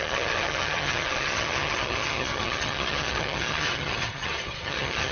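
Steel trolley jack rattling and clicking as it is wheeled by its handle across a concrete floor.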